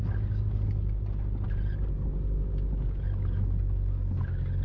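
Car engine running with a steady low rumble, heard from inside the car.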